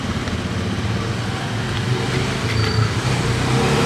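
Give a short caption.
Electric drive motor of a remote-control car chassis running as the cardboard road roller travels over loose gravel, with its tyres and roller crunching and ticking on the grit.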